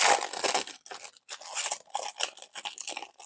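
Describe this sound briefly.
Plastic wrapper of a trading-card pack being torn open by hand.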